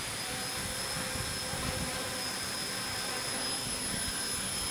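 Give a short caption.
Align T-Rex 450 RC helicopter's electric motor and four-blade rotor spooling up.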